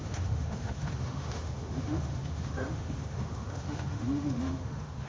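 Wind rumbling on the microphone, with scattered light clicks and a few brief, faint vocal sounds.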